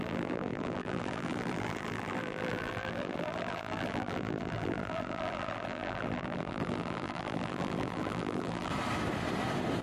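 Mercedes-Benz four-axle tipper truck driving past close by on a sand track: diesel engine running with tyre and body noise, and a few whining tones that slowly rise and fall. The sound breaks off briefly a few times where the footage is cut.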